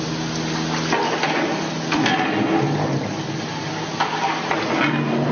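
Long metal ladle stirring a milk and bread mixture in a large aluminium pot, with several sharp scrapes and knocks of metal on the pot, over a steady noisy background.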